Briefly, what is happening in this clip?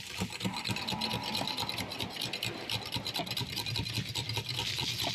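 A knife blade scraping the rind off a sugarcane stalk in quick, repeated rasping strokes.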